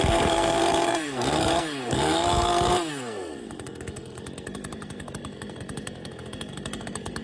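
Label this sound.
chainsaw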